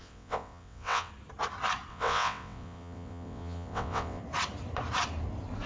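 Filler spreader scraped across body filler on a car's steel body panel: about a dozen short scraping strokes, several in quick pairs, with a pause of about a second and a half in the middle.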